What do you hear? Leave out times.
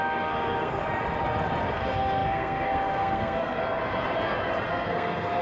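Kawasaki T-4 jet trainer's twin turbofan engines growing louder as it flies close past.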